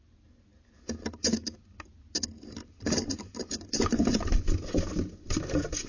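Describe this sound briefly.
A female kestrel and a male barn owl scuffling inside a wooden nest box: wings beating and claws scraping and thumping on the box floor and nest litter.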